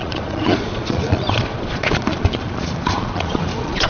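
Irregular knocks, clicks and scuffs from a camcorder being handled and swung on its monopod stand, with the loudest cluster of knocks near the end.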